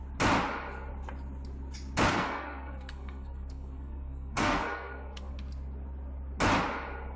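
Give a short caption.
Walther PPQ 9mm pistol fired in slow single shots.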